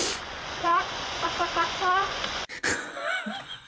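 A woman laughing in short, breathy bursts. The sound cuts off abruptly just before the end.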